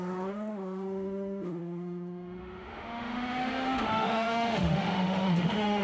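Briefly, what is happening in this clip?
Rally cars' engines revving hard at full throttle, the pitch climbing and stepping down through quick gear changes, in two loud passes with a few sharp cracks from the exhaust.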